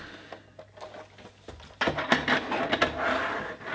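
Plastic plug-in 20-channel multiplexer module being handled and slid into the rear slot of a Keysight DAQ970A data acquisition mainframe: a few light clicks, then from about halfway a scraping slide with rattles lasting nearly two seconds.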